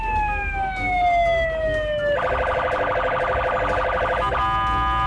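Police car siren: one long wail sliding slowly down in pitch, then about two seconds in it switches abruptly to a steady, blaring tone that breaks off briefly twice near the end.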